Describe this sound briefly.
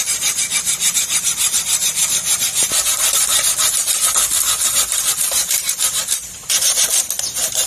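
Hand saw cutting through green bamboo culms with quick back-and-forth strokes.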